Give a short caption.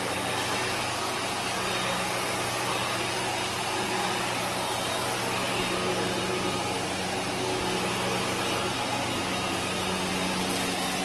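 Kenmore Progressive upright vacuum cleaner running steadily as it is pushed back and forth over carpet, its motor humming under a constant rush of suction. It is sucking up debris from the carpet.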